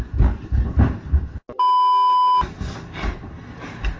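A censor bleep: a steady, single-pitch beep of just under a second about halfway through, after the sound cuts out abruptly. Irregular thumps and rustling from a scuffle on a couch come before and after it.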